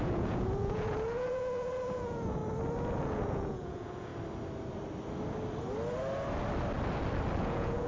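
A quadcopter's Emax 2207 2400 Kv brushless motors and propellers whining in flight, heard from the camera on board, over a rush of wind noise. The pitch rises and falls with the throttle, easing off about three and a half seconds in and climbing again around five and a half seconds in.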